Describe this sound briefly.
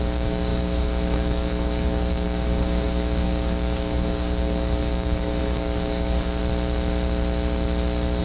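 Steady electrical mains hum with a stack of overtones over a constant hiss, the noise of a blank stretch of video recording showing only static.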